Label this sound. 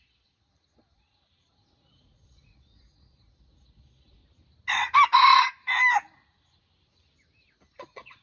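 rooster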